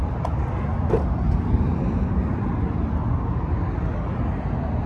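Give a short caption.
Steady low rumble of motor vehicles with outdoor background noise and a few faint clicks.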